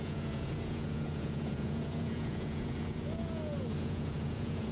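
Tow boat's engine running steadily at towing speed, with water and wind noise over it. A short tone rises and falls once, about three seconds in.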